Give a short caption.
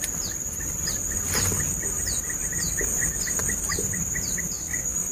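Steady high-pitched insect buzz, like a cricket chorus.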